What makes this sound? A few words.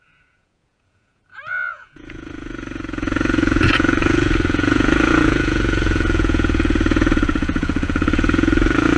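dirt bike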